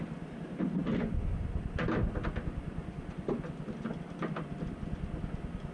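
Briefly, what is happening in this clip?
Irregular knocks and clunks of hose fittings and parts being handled inside a boat's open deck locker.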